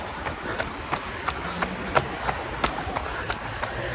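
A runner's footfalls on pavement at a fast tempo pace of about 3:50 per kilometre: short, evenly spaced steps, about three a second.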